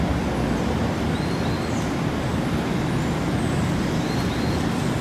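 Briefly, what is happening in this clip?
Coastal tropical forest ambience: a steady low rush.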